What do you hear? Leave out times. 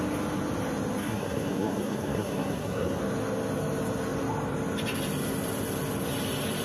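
16A20F3 CNC lathe running under cut, machining the bore of a metal roller with coolant spraying: a steady dense hiss over a machine hum.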